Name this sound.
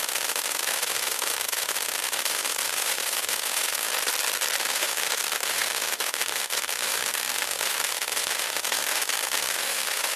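firework fountain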